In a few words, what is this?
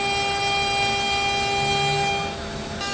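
CNC router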